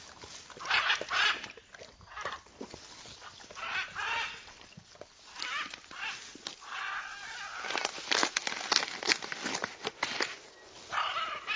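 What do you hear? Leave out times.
Blue-and-gold macaw biting and chewing at a green coconut.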